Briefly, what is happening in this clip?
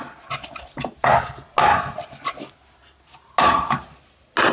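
Wooden rolling pin rolling dough thin on a round wooden board.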